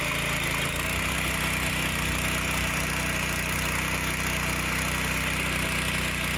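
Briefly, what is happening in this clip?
A 7.5 HP power weeder's small petrol engine runs steadily under load while its rotary tines churn dry, stony soil. The tines make a constant gritty crackle of breaking clods and stones.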